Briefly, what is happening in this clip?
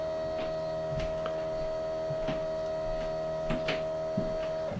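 Stepper motor of a TinyG-driven Zen Toolworks CNC machine moving its axis slowly at a 30 mm/min feed, giving a steady whine with faint ticks.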